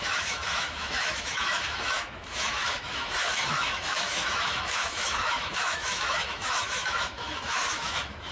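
Pedal-driven reciprocating saw blade cutting through a log, rasping back and forth in steady repeated strokes, about two a second.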